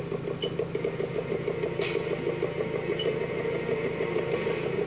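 A steady low hum with no other change.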